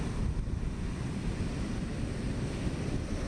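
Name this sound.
ocean surf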